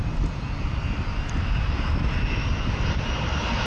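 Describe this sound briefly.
Large four-engine jet airliner flying low overhead.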